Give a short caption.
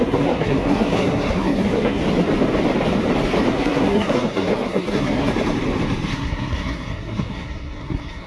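Passenger coaches of the 8 Dn Tezgam Express passing close by at speed, wheels running over the rails.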